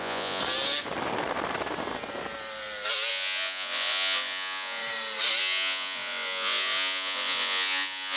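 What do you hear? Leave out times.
Yamaha Banshee's two-stroke twin engine revving up and down while held in a wheelie, with repeated short blasts of throttle.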